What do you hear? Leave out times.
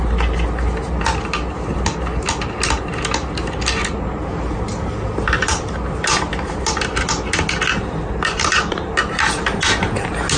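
Irregular small clicks and taps of a screwdriver working screws out of a small air compressor's plastic housing, and of the plastic parts being handled.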